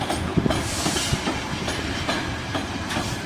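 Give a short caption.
Class 66 diesel freight locomotive 66147, with its EMD two-stroke V12 engine running, moves slowly past with a train of flat wagons loaded with concrete sleepers.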